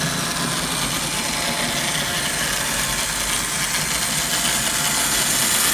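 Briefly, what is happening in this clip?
Intermountain N scale model train running on DC power with no sound decoder.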